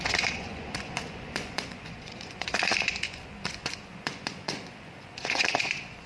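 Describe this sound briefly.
Hands handling plastic-packaged candies in a pile of surprise eggs and small plastic candy tubs, making many sharp plastic clicks and clacks.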